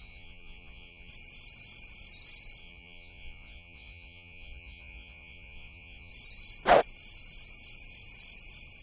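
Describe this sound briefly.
Steady high-pitched insect chirring that pulses evenly throughout.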